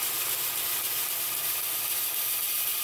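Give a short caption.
Belt grinder grinding a Bowie knife blade: the abrasive belt runs with a steady, even grinding noise as the steel is pressed against it, in several stretches that change abruptly.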